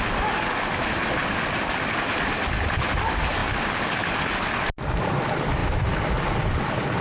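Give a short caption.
Steady outdoor rushing noise with an uneven low rumble of wind on the microphone.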